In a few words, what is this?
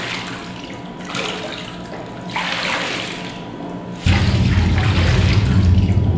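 water splashing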